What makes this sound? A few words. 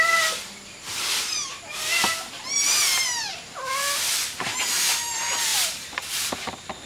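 kitten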